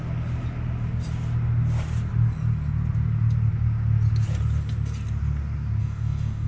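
A vehicle engine idling: a steady low rumble. A few light clicks and rustles come from a camping gas burner being handled and fitted onto its canister.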